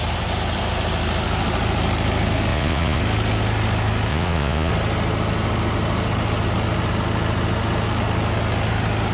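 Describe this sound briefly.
Mahindra 475 DI tractor's four-cylinder diesel engine running steadily, driving a thresher through its PTO, with the thresher's machinery running.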